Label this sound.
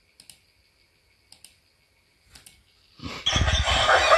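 clicks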